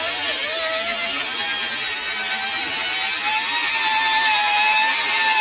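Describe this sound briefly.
Electric motor and gearbox of a Traxxas TRX-4 1/10-scale RC crawler whining as it crawls over rock, the pitch wavering with the throttle.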